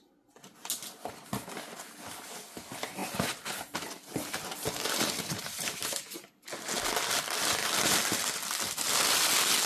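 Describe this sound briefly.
A cardboard shipping box being handled and opened by hand: scraping and knocks on the cardboard.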